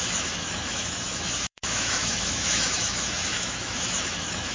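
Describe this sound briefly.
Sliced bell peppers sizzling in hot oil in a pan as they are stir-fried with wooden chopsticks.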